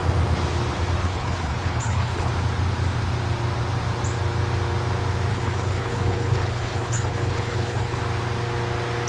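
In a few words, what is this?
vehicle engine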